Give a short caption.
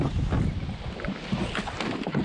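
A hooked fish splashing at the water's surface while being reeled in beside a small boat, with irregular small splashes and knocks over a low steady rush of water and wind.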